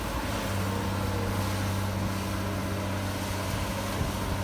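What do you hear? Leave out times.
Komatsu D53P bulldozer's diesel engine running with a steady deep hum.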